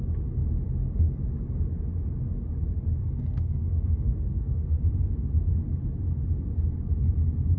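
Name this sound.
car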